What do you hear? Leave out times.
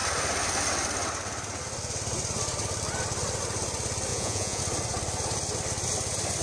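A small engine running steadily.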